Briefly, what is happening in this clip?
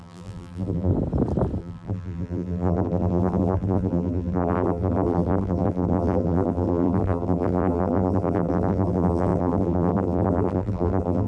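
Wind buffeting the microphone.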